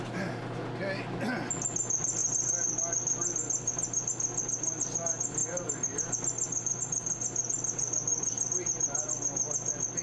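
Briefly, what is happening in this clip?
A milling machine's end mill cutting a groove in aluminum bar over the motor's steady hum.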